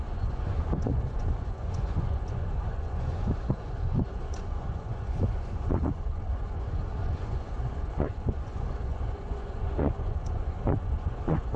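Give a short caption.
Wind rushing over the microphone and road noise from a road bike on the move: a steady low rumble with many short, sharp knocks.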